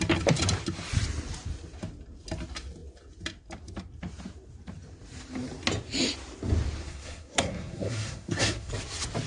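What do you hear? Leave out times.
Irregular taps, knocks and rustling, close to the microphone in a small room, as pigeons move about on and around a clay feeding bowl.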